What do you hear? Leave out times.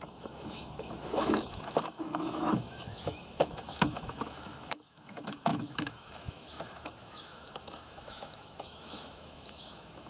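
Chainsaw chain links clinking and jingling in gloved hands as the chain is worked into the bar groove and around the drive sprocket, with the bar shifted on its mounting studs to line up with the tensioning post. Irregular small metal clicks throughout.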